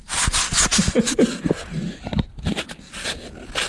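A dog sniffing and breathing right at the microphone in a string of short puffs, with a few brief squeaky snuffles about a second in.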